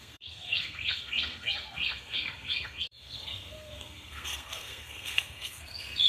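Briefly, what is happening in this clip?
Birds chirping: a run of about eight quick, evenly spaced high notes.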